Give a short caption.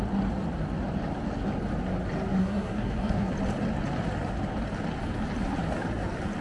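Steady outdoor background rumble with a faint low hum running through it.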